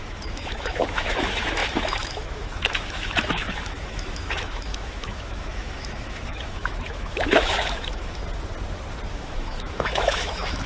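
River water running steadily, with about five brief sloshes or splashes, the loudest about two-thirds of the way through.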